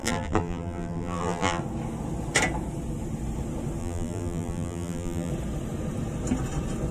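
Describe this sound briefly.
Steady low mechanical hum, with a few sharp metal clinks from the smoker's grill grates being handled.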